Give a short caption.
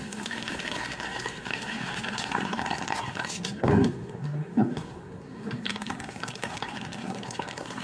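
Milk tea being poured from a plastic shaker into plastic cups of tapioca pearls, with a few sharp knocks.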